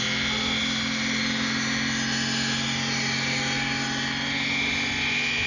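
Car engine held at steady high revs during a burnout, with the spinning tyres screeching on the asphalt.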